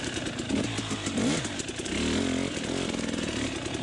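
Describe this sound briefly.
Off-road motorcycle engine running.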